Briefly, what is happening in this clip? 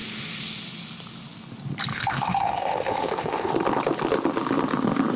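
Canada Dry ginger ale fizzing with a fading hiss.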